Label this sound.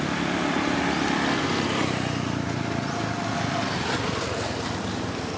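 vehicle engine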